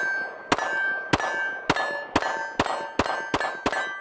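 Rapid semi-automatic fire from a Glock 17 9mm pistol: about ten shots, roughly two a second and quickening toward the end. Each shot is followed by a short metallic ring from a steel target being hit.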